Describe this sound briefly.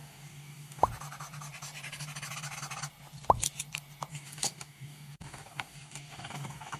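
Paint marker tip scratching across paper in short strokes, faint.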